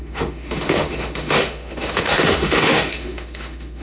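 Paper and cardboard rustling and crinkling in several short bursts as the flaps of a cardboard shipping box and the papers lying on its lid are handled.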